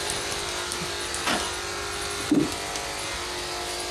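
Steady hum of a small electric motor, with a sharp click about one and a half seconds in and a short low thump, the loudest sound, about a second later.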